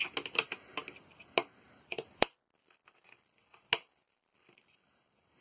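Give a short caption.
Steel driver bits clicking and rattling against their plastic storage case as they are handled.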